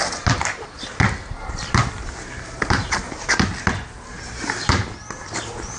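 Basketball dribbled on a concrete court: a string of sharp bounces, about one every three-quarters of a second, the last about four and a half seconds in.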